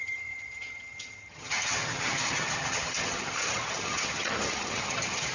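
Rain laden with volcanic sand and small stones falling on a roof, with sharp irregular ticks and knocks of pebbles striking. It starts about one and a half seconds in, after a steady high tone that fades out.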